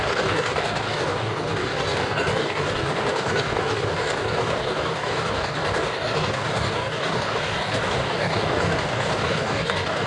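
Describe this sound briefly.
BMW V12 aircraft engine of the Brutus race car running at idle through short open exhaust stubs that spit flames: a loud, steady, rough rumble.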